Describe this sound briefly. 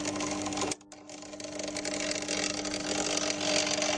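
NSM GP minibox jukebox's record-changing mechanism running.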